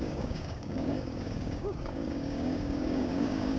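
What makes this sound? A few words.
dirt bike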